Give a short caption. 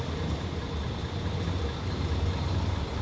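A diesel bus idling, a steady low rumble.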